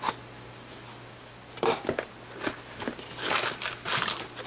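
Small cardboard product box and its plastic packaging being handled. There is a sharp knock a little under two seconds in, then rustling and crinkling of plastic.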